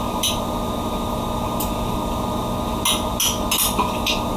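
A metal spoon clinking and tapping against a small blender cup as chopped carrot and apple are spooned in: a couple of light clicks early, then a quick run of five or so taps about three seconds in.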